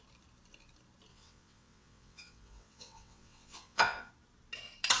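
Small hand whisk stirring a thick egg-yolk and milk custard in a glass bowl, with faint ticks against the glass, then a sharp clink about four seconds in and a cluster of ringing clinks near the end.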